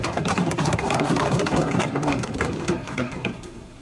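Audience applauding: a dense run of claps that thins out and fades near the end.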